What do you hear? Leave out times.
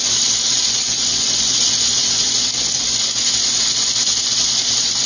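A venison sausage patty frying in bacon grease in a cast-iron skillet, sizzling steadily, with a few light clicks and scrapes of a metal spatula.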